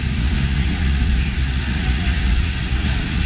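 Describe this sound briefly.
Engine-room machinery of a Liberty ship underway: the triple-expansion steam engine and its auxiliaries running, a steady dense rumble with a hiss above it and no change in pace.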